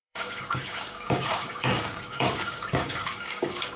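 A split second of dead silence where the recording cuts, then a steady hiss with a series of sharp knocks, about six of them roughly half a second apart.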